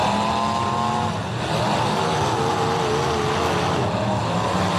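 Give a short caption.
Several demolition-derby cars' engines revving hard and unevenly, their pitch rising and falling, as the cars push into one another on dirt.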